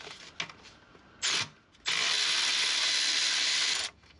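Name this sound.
power tool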